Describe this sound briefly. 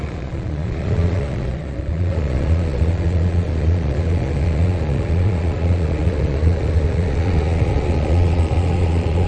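Scania R410's 13-litre six-cylinder diesel idling with a steady low, pulsing throb. There are a couple of faint clicks.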